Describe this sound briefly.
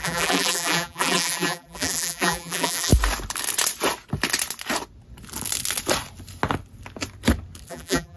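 Slime Obsidian's Ultraviolet, a thick, stretchy clear slime, being pressed, stretched and folded by hand. It gives an irregular run of wet clicks and crackly pops as air bubbles in it burst.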